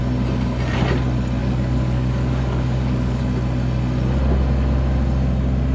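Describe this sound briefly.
Bobcat 319 mini excavator's diesel engine running steadily, growing louder for stretches as the hydraulics swing and work the log grapple. A few short knocks sound as logs are handled.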